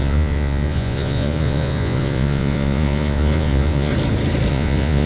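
2024 CFMOTO 800MT Explore's KTM-derived 799 cc parallel-twin engine running steadily on the move, heard from onboard with a steady hiss of road and wind noise.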